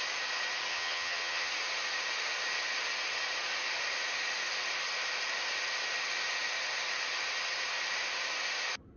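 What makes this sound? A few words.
electric motor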